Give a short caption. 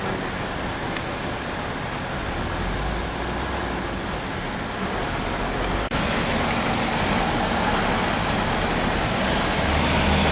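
Heavy, congested road traffic at close range: diesel engines of articulated lorries and cars idling and creeping forward.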